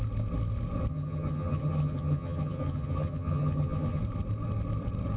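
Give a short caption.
Wind rushing over the microphone of a camera on a moving bicycle: a loud, steady rumble with a constant low hum under it.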